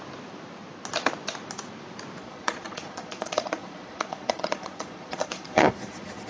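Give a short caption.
Typing on a computer keyboard: irregular clusters of soft keystrokes.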